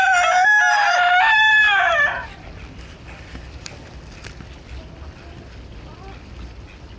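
A rooster crowing once: a short opening note, then a long call held at a few steady pitches for about three seconds, dropping away at the end.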